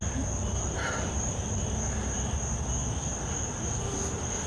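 Crickets trilling in a steady, high-pitched drone over a low rumble, cutting in abruptly just after the start.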